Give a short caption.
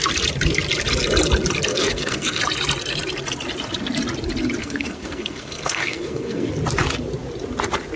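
Spring water trickling and pouring steadily from a pipe onto stones.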